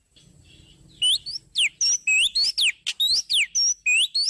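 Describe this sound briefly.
Oriental magpie-robin (kacer) lure calls.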